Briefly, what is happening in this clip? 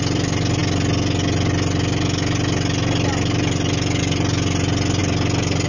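Outrigger fishing boat's engine running steadily underway, with water rushing along the hull.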